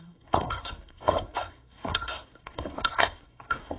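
A metal spoon and wooden pestle knocking and scraping against a clay mortar as rice noodles are tossed in their dressing, in a quick irregular run of knocks and clinks.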